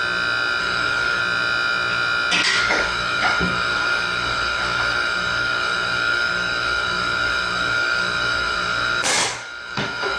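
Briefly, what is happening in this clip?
Steady electrical hum with several high, fixed whining tones, and a few faint clicks.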